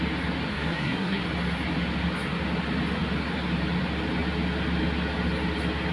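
Steady, loud engine noise with a low, even hum during the pushback of a Boeing 777-300ER by a tug and towbar.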